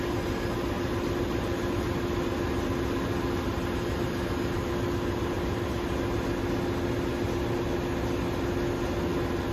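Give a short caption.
Steady drone of a ship's engine-room machinery: an even rumble with a constant low hum, unchanging throughout.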